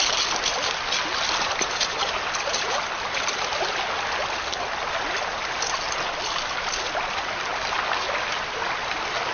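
River water rushing steadily over a shallow riffle, with scattered faint ticks.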